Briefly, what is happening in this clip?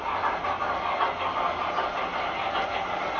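Tinplate model train running on three-rail metal track: a steady whirring of motor and wheels with faint ticking of wheels over the rails.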